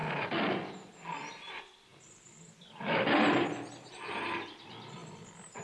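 Lion roaring: two loud, rough roars about three seconds apart, each followed by a softer one.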